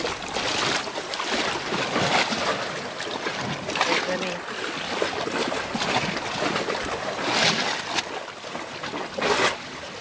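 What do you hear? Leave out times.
Shallow seawater splashing and sloshing around someone wading close to the camera, with wind buffeting the microphone. It comes in uneven swells and splashes rather than a steady rush.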